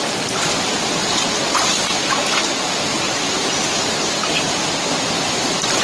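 Shallow stream running over rocks, a steady rush of water, with a few small splashes and knocks about two seconds in and again near the end as someone wades and reaches into the water.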